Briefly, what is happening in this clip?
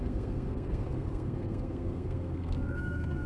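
Renault Clio RS's 1.6-litre turbocharged four-cylinder engine heard from inside the cabin, running steadily at part throttle.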